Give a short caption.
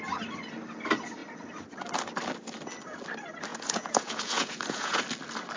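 Soft rustling and crinkling of tissue paper, a cloth dust bag and a leather handbag being handled as the bag is unpacked.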